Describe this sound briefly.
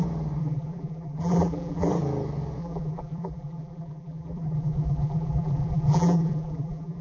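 1981 Pontiac Firebird Trans Am V8 breathing through new Magnaflow mufflers, idling steadily.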